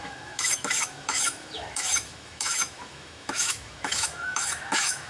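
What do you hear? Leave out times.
Kitchen knife being honed against the blade of another large knife.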